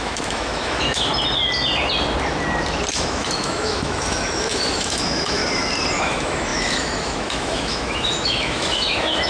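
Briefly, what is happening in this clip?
Irregular sharp clicks and knocks from climbing gear as a climber ascends a rope, with birds chirping in the background.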